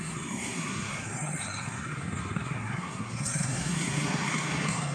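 A motor vehicle engine running steadily: a low, rapidly pulsing rumble that grows a little louder in the second half.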